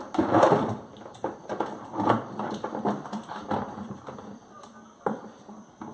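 Plastic bucket knocking and scraping on a concrete floor as a puppy noses into it, tips it over and paws at it: a string of irregular clatters, loudest about half a second in.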